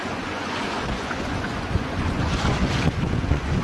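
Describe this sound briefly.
Wind buffeting the microphone over the wash of the sea: a steady rushing noise, swelling a little in gusts.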